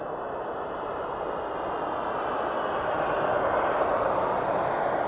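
Airbus A380 airliner's four jet engines at approach power as the plane comes in low overhead on final approach to land. A steady rushing jet noise swells, loudest about three and a half seconds in.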